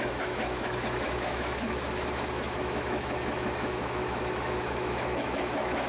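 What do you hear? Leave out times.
Caterpillar diesel engine running steadily under load, driving a vintage Lokomo jaw rock crusher, with a dense clatter of crushed stone pouring down the chute.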